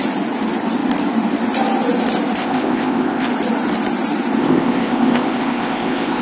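Plastic basket-weaving wire strands ticking and rubbing faintly as they are threaded and pulled through a weave, over a steady low background hum.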